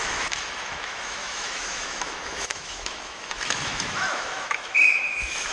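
Ice hockey skates scraping across the ice, with scattered stick clicks on the puck. A sharp knock comes about four and a half seconds in, then a short high-pitched tone.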